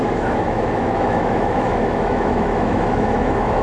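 Finnish Dm7 diesel railcar running along the track, heard from inside the driver's cab: a steady, loud drone of the engine and wheels on the rails.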